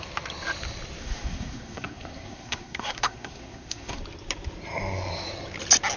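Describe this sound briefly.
A small fish being landed by hand into a wooden boat.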